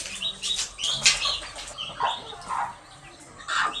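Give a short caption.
A flock of chickens clucking while they forage.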